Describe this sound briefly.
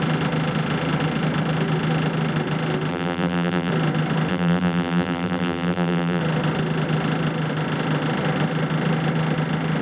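Volvo B10BLE bus's rear-mounted six-cylinder diesel engine idling steadily, heard from the rear seats inside the saloon.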